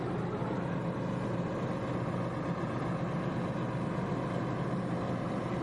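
Vehicle engine running steadily, loud and even, with a low hum.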